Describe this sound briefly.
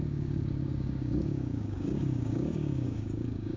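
Asian Beast 250 dirt bike's 249 cc four-stroke air-cooled single-cylinder engine under way.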